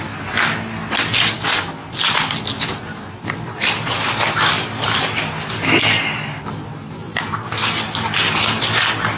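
Irregular dry crackling and crunching clicks, a few each second, with the sharpest click about six seconds in.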